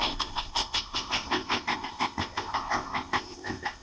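Paintbrush dabbing oil paint onto stretched canvas: a run of quick, soft taps, about five a second, as the bristles are stippled in short strokes.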